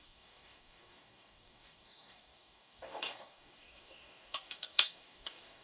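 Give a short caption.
A spoon drops crumbled sponge cake into plastic dessert cups.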